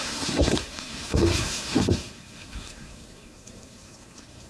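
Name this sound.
footsteps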